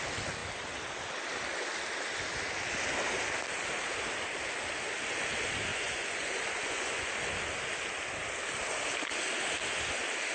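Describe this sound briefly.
Small lake waves lapping and washing onto a pebble shore: a steady rushing wash.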